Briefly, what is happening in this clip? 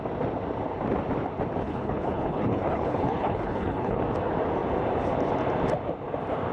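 ICF passenger coach running along the track: a steady, loud rumble of wheels on rail with a few faint clicks.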